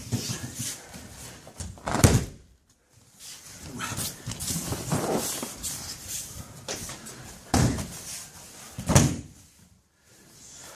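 Bodies slamming onto tatami mats as partners are thrown and break their fall: three heavy thuds, one about two and a half seconds in and two close together later, with scuffling on the mat between.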